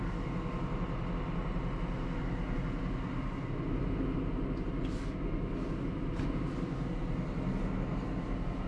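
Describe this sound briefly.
Deutz-Fahr 8280 TTV tractor's six-cylinder diesel engine and drivetrain running steadily under way, heard from inside the cab.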